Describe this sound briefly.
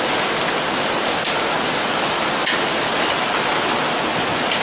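Irregular rustling and scraping handling noises with scattered sharp clicks, from someone moving about close by in a tree.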